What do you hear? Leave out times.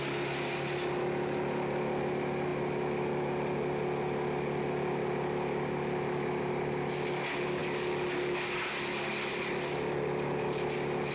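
Vermeer BC1000 wood chipper running steadily while branches are fed in, the chipper grinding through them in spells with a louder rushing hiss each time a bundle goes through.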